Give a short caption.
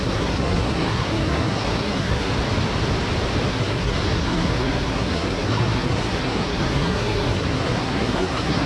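River rapids rushing and churning over rocks: a steady, loud roar of water.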